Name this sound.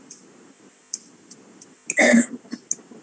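throat clearing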